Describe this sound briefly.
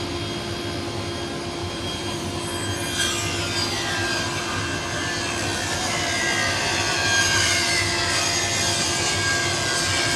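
Cabinet table saw switched on and running up to speed.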